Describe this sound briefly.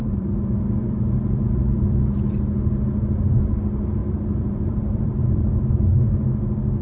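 Steady road noise inside a car cruising at highway speed: a low rumble of tyres and engine with a constant hum.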